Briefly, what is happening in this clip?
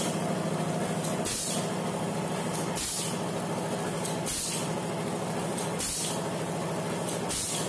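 Automatic vertical form-fill-seal pouch packing machine running, bagging masala powder into foil sachets: a steady mechanical hum with clicks, and a short hiss of air.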